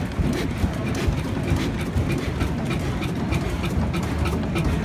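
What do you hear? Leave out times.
Ruston & Hornsby HRX size 3 single-cylinder horizontal diesel stationary engine running steadily, its regular knocking beat going on unbroken.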